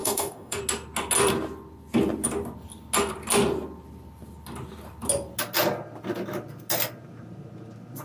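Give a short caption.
Lathe four-way toolpost being worked by its clamping lever.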